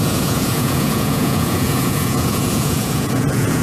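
Hot air balloon's propane burner firing: a loud, steady roar.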